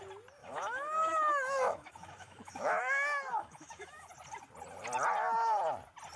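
Hyena giving three drawn-out squealing calls about two seconds apart, each rising then falling in pitch.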